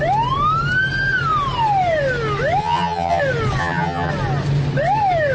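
Police car siren switched on, wailing up and down in pitch: one long rise and fall, then two shorter sweeps, with the patrol car's steady drone underneath.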